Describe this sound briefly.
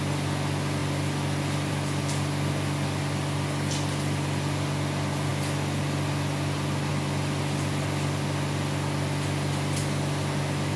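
Steady, unchanging mechanical hum of a wall-mounted cooling unit, its fan and motor running continuously.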